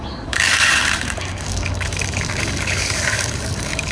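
Small plastic beads poured into a mixing bowl, rattling. A loud rush of beads comes about half a second in, then a thinner patter of clicks.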